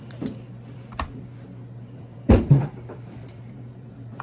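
Cooked king crab leg shell being broken and picked apart by hand: a few sharp clicks and cracks, with a louder double knock about two and a half seconds in.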